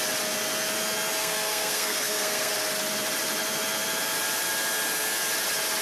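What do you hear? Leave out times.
Mini-500 helicopter's Rotax 582 two-stroke engine and drivetrain running steadily at 100% speed, heard close up in the engine bay, with a loud, even whine of two steady tones over a dense hiss. This is the condition in which the aluminium frame around the clutch shakes.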